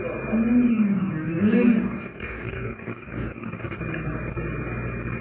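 A person's voice making two short wordless 'hmm' murmurs about a half and one and a half seconds in, followed by a few faint clicks from handling the food in its plastic container.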